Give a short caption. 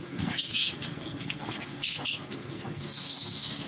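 Water jet from a portable mini pressure washer hitting a motorcycle's rear wheel, exhaust and engine, a hiss that comes and goes in short uneven bursts as the spray is swept over the bike, over a low steady hum.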